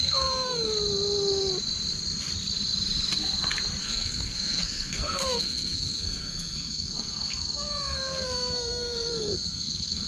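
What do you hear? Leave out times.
A cat meowing again and again: two long, drawn-out meows that fall in pitch, with shorter meows between them.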